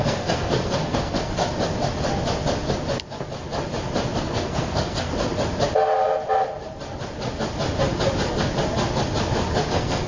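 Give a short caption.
Steam locomotive working hard.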